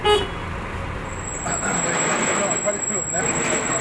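A short car-horn toot just after the start, then steady street traffic noise with indistinct voices and a thin, steady high-pitched whine.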